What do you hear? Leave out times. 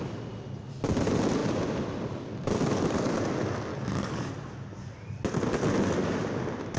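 Aerial fireworks shells bursting overhead one after another, about six in all.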